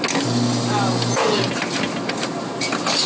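Claw machine motor humming steadily for about a second as the claw is moved into position, over the background noise of the store.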